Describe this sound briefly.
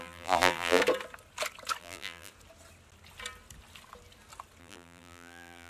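Aluminium pot and its metal lid clanking.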